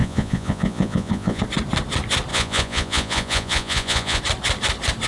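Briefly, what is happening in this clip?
A fine-mesh metal sieve full of flour and cocoa powder tapped and shaken to sift it.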